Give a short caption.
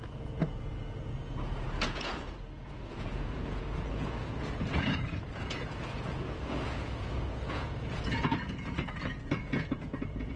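Scrap metal being thrown onto a scrap pile: repeated clanks and crashes of metal on metal at irregular intervals, over a steady low drone.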